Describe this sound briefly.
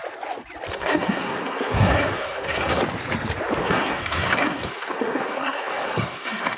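Sea water sloshing and slapping against an outrigger fishing boat's hull and float, in uneven surges, with wind gusting on the microphone.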